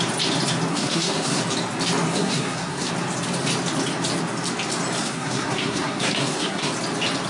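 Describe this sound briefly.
Tap water running into a stainless steel sink, with many short scraping clicks as a metal tool is worked against a piece of fish under the stream.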